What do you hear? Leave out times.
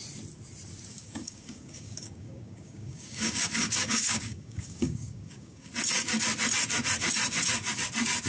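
Folding pruning saw cutting into a green wooden pole in quick, even strokes, cutting a notch. There are three bouts of sawing.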